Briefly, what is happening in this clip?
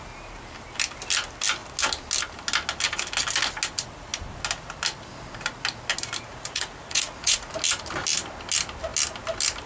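Small metal clicks of a 4 mm hex key working a bolt that fixes a bicycle mudguard stay to the chainstay.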